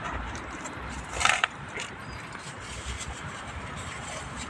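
Stray cats feeding on the ground: faint scattered ticking and rustling, with one short, noisy burst, the loudest sound, about one and a half seconds in.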